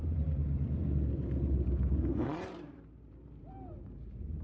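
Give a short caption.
Ford Mustang GT's 5.0 Coyote V8 with its exhaust opened up, rumbling as the car pulls away.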